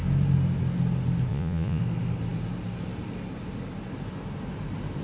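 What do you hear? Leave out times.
Road traffic heard from a moving vehicle: a steady rumble of engine and tyre noise.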